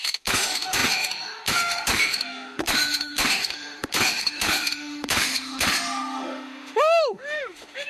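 A brass-framed 1866 Yellowboy lever-action rifle fired rapidly with black powder loads, each shot followed by the ring of a hit steel target, the ringing hanging on after the last shot. A man's brief shout about seven seconds in.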